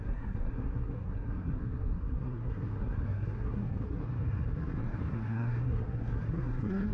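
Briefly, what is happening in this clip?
Riding noise from a Kawasaki Versys 650 cruising steadily at about 60 km/h: wind rushing over the camera's microphone on top of the parallel-twin engine running.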